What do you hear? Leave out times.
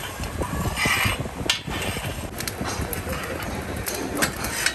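Irregular sharp knocks and clatter over a steady background din of a busy restaurant, with no one speaking close by.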